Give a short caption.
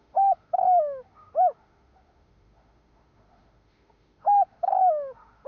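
Spotted dove cooing: a short three-to-four-note phrase.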